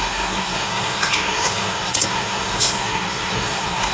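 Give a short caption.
Computer keyboard keystrokes and mouse clicks: a scattering of separate short taps.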